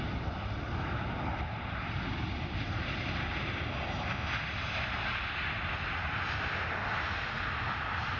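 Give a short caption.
Boeing 737-800 jet's turbofan engines spooling up to takeoff thrust as it rolls along the runway.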